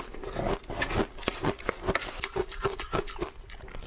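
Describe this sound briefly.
A metal spoon scraping and digging through frozen shaved blender ice in a clear plastic container, with crunching bites of the ice. It is a dense, continuous crackle with no pauses.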